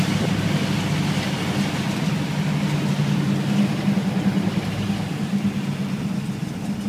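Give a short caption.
Big-block V8 engine running at low, steady revs after a drag run, heard from inside the car's cabin, slowly getting quieter.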